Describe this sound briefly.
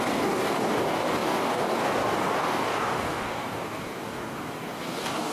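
Ocean surf breaking on a sandy beach.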